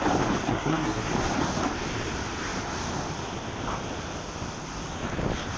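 Steady rush of wind on the microphone during a fast downhill slide, with the hiss and scrape of sliding over snow.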